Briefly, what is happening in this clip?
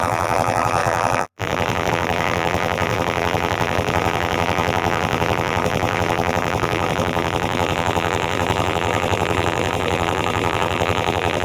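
Small single-cylinder diesel engine of a pump set running steadily with a fast, even knocking beat as it drives a water pump.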